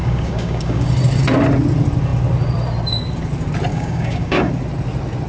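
Boat engine droning steadily, with two short hissing rushes about one and a half seconds in and again three seconds later.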